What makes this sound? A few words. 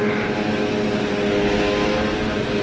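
forage harvester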